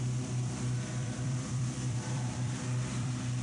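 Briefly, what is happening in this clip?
Hot-air balloon inflation: petrol-engine inflator fans run with a steady low hum under the hiss of propane burners firing into the balloon envelopes.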